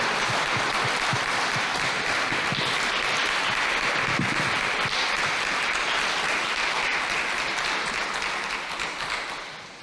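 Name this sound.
applause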